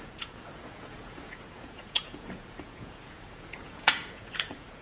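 Snow crab legs being cracked and picked apart by hand while eating: a handful of sharp shell cracks and clicks, the loudest about four seconds in, with soft eating sounds between.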